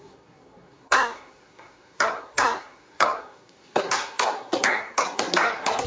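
A slow clap: a few men's hand claps, each trailing off in an echo. The claps come about a second apart at first, then pick up speed from about three and a half seconds in to roughly four a second.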